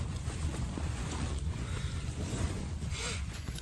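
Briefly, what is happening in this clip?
Rustling of a down sleeping bag and tent fabric as a person stirs.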